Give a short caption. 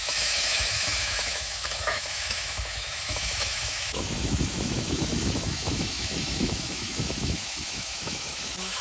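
Chopped tomatoes and masala frying in a metal kadai with a steady sizzle, while a spatula stirs and scrapes against the pan with an occasional sharp knock.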